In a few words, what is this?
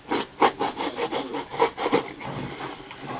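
knife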